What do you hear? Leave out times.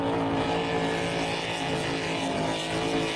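Lifted mud-bog trucks running hard through a mud pit, their engines revving and rising and falling in pitch as the drivers work the throttle.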